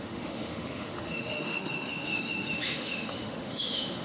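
A bird calling in a rapid series of short, even chirps, about five a second, over a steady outdoor background hiss, followed by two brief, higher falling calls near the end.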